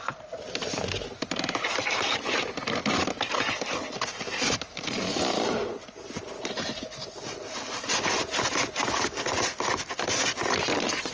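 Cabin air filter being pulled by hand out of its plastic housing under the dashboard: a run of scrapes, rustles and sharp clicks from the filter and plastic parts.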